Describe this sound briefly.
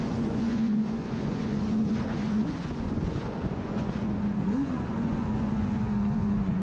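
750cc Yamaha two-stroke inline-four racing motorcycle engine under hard riding, heard from the rider's helmet with wind rushing over the microphone.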